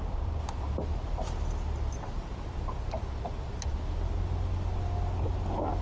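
A steady low rumble, with a few scattered light clicks from the fishing tackle and boat gear.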